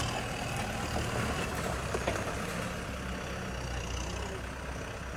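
Heavy diesel engine of a construction machine running steadily, with a few light knocks over it.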